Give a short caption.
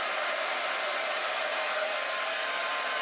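Handheld electric hair dryer running steadily, its air stream blowing wet acrylic paint across a canvas, with a thin steady whine over the rush of air.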